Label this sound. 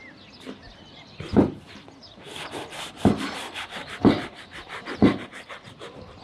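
knocks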